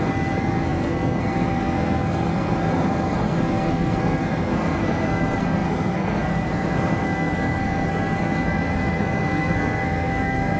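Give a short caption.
Helicopter engine and rotor noise heard inside the cabin.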